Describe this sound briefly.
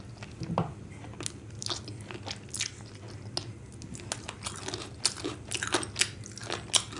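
Close-miked chewing and wet mouth sounds of someone eating chicken and fried rice by hand, with many irregular clicks and smacks throughout.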